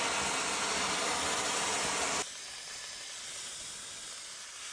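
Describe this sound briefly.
Victor oxy-acetylene torch flame hissing steadily as it heats steel pipe on a beveling machine, the preheat pass that burns the paint off the pipe.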